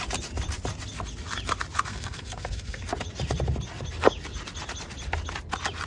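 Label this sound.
scrubbing brush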